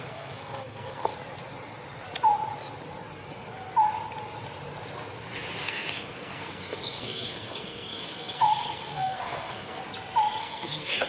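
Forest ambience with a handful of short chirping calls a few seconds apart, and brief rustles about halfway through and near the end.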